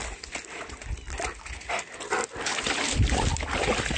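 A dog wading through shallow water, splashing and nosing at the surface, with a louder splash about three seconds in.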